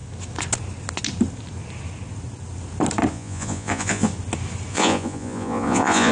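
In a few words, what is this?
billiard balls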